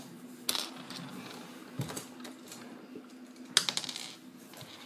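Small plastic Mega Bloks building pieces clicking and clattering as they are handled and snapped together: a few sharp clicks, the loudest cluster a little under four seconds in.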